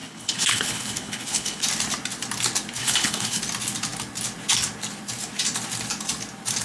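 Typing on a computer keyboard: a fast, irregular run of faint keystroke clicks.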